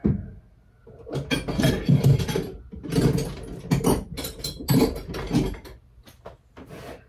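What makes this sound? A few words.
metal parts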